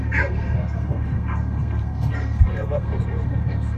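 A dog barking briefly a couple of times over a steady low wind rumble on the microphone, with one short thump about two and a half seconds in.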